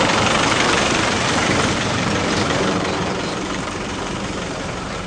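Engine and road noise of a London black cab driving, a steady rumbling noise that fades gradually.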